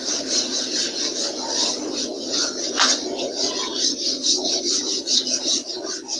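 Whiteboard duster rubbing back and forth across a whiteboard, wiping off the writing in quick strokes, several a second. A single sharp knock comes about three seconds in.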